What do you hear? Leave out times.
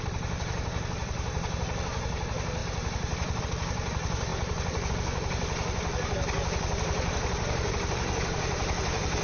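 Greaves 17.2 hp diesel engine of a mini rice combine harvester running steadily under load while it harvests, getting gradually louder.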